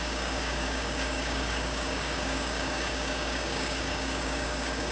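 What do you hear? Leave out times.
Tesla coil buzzing as it drives a discharge through low-pressure krypton in a glass bottle, with a vacuum pump running as the krypton is pumped out. The sound is a steady, unchanging hum with a high whine.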